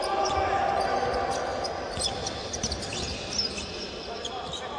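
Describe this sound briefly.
Basketball game court sound: a ball bouncing on a hardwood floor, with clicks and knocks of play echoing in a large hall.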